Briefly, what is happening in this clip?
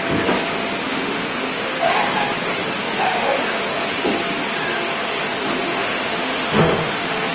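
A steady rushing noise with a faint steady hum in it, broken by a few short knocks and clicks.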